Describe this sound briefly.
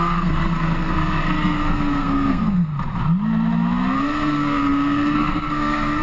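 Honda CBR1000RR's inline-four engine running hard at track speed, its pitch rising and falling through the gears.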